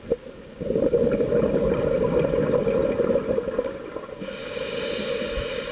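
A scuba diver's exhaled bubbles rumble and gurgle out of the regulator, heard underwater, starting about a second in. After about four seconds the bubbling drops away and a thin, steady whine runs until it cuts off suddenly.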